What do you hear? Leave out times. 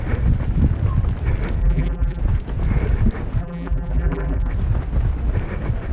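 Wind buffeting the microphone of a GoPro Hero5 Session worn by a running racer, heard as a loud, steady, deep rumble.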